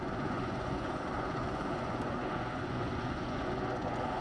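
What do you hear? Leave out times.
Westland Sea King helicopter running on the ground with its rotors turning: a steady, loud turbine and rotor noise with a constant whine.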